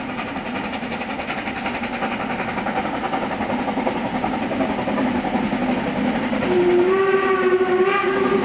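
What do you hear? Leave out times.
Narrow-gauge steam tank locomotive 99 7247-2 working up a steep grade with a passenger train, growing louder as it approaches.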